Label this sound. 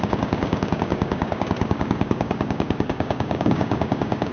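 machine gun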